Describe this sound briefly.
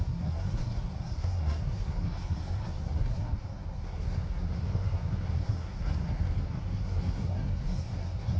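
Inside a moving metre-gauge tram: the steady low rumble of the car's wheels and running gear on the rails, with no pauses.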